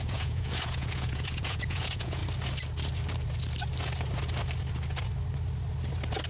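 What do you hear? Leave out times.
Marble-pattern self-adhesive vinyl film being unrolled, handled and smoothed by hand onto a granite countertop: irregular crackling, rustling and scraping, over a steady low hum.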